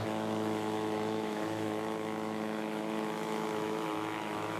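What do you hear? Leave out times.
DeWalt FlexVolt 60V cordless electric push mower running, its motor and blade making a steady hum at one pitch.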